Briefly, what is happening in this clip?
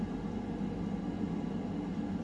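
Air fryer running with a steady fan hum.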